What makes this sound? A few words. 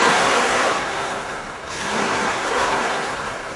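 ocean waves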